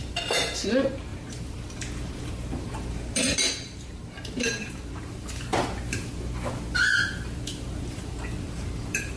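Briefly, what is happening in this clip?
Forks, knives and serving tongs clinking and scraping on plates as food is served and steak is cut, in irregular sharp clinks throughout, over a steady low hum.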